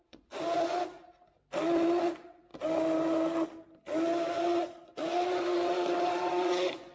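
Sonifer single-speed hand blender motor whining as it purées thick rice porridge, switched on and off in about six short bursts, the last the longest.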